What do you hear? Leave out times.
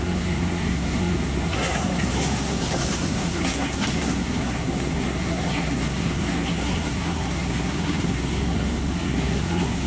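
Kubota compact tractor's diesel engine running steadily.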